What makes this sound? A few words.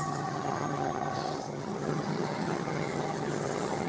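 freight train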